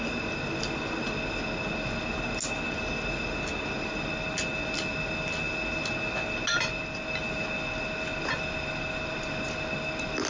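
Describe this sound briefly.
Eating crispy pata (deep-fried pork leg) by hand.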